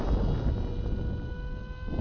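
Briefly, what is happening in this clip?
Small electric flying wing's brushless motor and propeller (Quantum 2204 2300 kV on a Gemfan 6045 prop) whining in flight. The pitch rises and falls repeatedly as the wing flies around, over a steady low rumbling noise.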